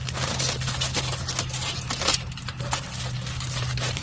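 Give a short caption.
Knife cutting an onion and potato on a folding camp table, with small clicks and snaps over a campfire's crackle.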